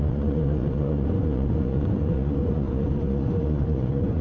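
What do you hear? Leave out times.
Steady cabin roar of an Airbus A319-111 in flight, the engine and airflow noise heard from a window seat while descending low over the city on approach, with a steady tone running through it.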